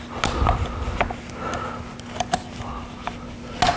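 A cloth rag rustles and rubs inside a Remington 1100 shotgun's receiver, with light clicks of metal parts. Two sharper clicks come, about half a second in and near the end.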